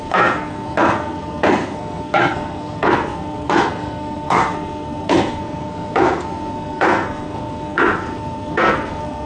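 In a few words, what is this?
knocking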